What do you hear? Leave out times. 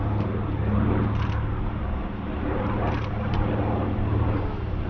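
A B-25 Mitchell bomber's twin Wright R-2600 radial engines running through a low pass.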